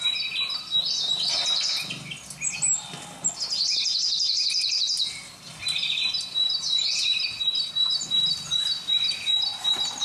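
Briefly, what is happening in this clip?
Small songbirds singing, heard through a television's speaker.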